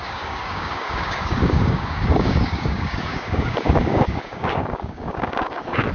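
Strong, gusty wind rushing and buffeting the microphone, with a low rumble that swells and drops from gust to gust.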